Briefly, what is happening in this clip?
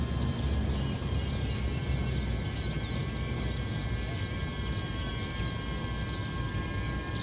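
DJI Avata cinewhoop drone's propellers whining steadily in several tones.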